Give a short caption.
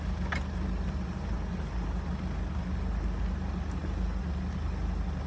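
Boat engine running steadily at slow trolling speed, a constant low rumble.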